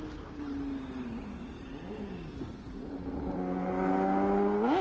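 Kawasaki ZX-10R inline-four superbike with an aftermarket full-system exhaust approaching fast at high revs. Its engine note climbs and grows louder over the second half, with a sharp rev spike about five seconds in as it comes by.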